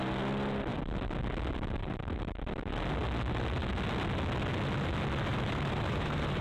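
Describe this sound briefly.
3W two-stroke gasoline engine of a large RC aerobatic plane running loud in flight, heard through an onboard camera with air noise on the microphone.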